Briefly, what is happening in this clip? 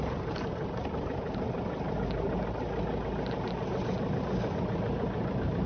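Grumman light aircraft's piston engine being started.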